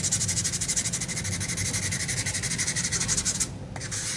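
Emery nail board rubbed quickly back and forth over the rim of a briar pipe bowl, sanding back dried stain so that it stays only in the grain. The rasping strokes come rapid and evenly spaced, break off about three and a half seconds in, then resume as a shorter steady rub near the end.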